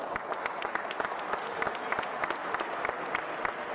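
A small crowd applauding, with individual hand claps standing out sharply several times a second.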